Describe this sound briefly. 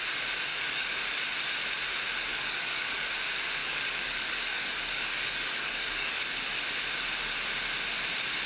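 Steady in-flight noise of a motorglider: a constant engine-and-propeller drone mixed with rushing air over the wing-mounted camera, unchanging throughout.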